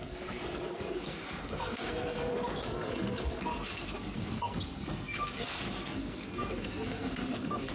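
Supermarket background noise near the checkouts: a steady hubbub with scattered short beeps from the checkout scanners and a few sharp clicks and knocks.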